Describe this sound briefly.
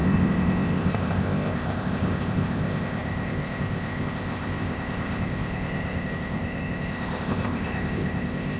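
Fire engine diesel engines running at steady high revs to drive the water pumps feeding the hoses and aerial ladder, a continuous low hum with a thin high whine over it.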